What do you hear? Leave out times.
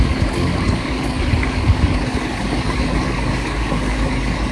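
Water pouring over a small concrete weir in an irrigation channel: a steady rushing splash, with a low, uneven rumble beneath it.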